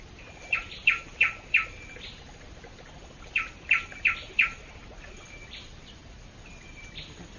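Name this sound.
bird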